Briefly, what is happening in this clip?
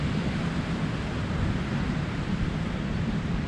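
Steady wash of surf breaking on a sandy beach, with wind buffeting the microphone as a low rumble.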